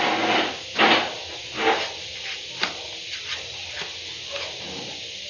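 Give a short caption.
A knife scraping and cutting margarine out of its packet into a bowl: a few short scrapes with a light knock in between.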